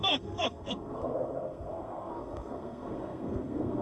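Steady, distant jet rumble of a Eurofighter Typhoon's twin EJ200 turbofans as the aircraft approaches. A few short falling calls sound in the first second.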